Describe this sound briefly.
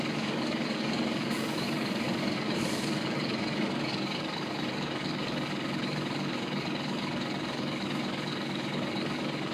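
Scania N230UB bus's five-cylinder diesel engine heard from inside the passenger saloon, running steadily.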